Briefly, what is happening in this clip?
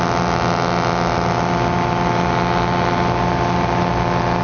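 Steady drone of a light aircraft's piston engine and propeller, heard from inside the cabin with the window open and wind rushing past.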